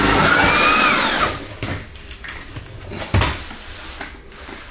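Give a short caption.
Xiaomi G11 cordless stick vacuum running over a rug with its powered roller brush.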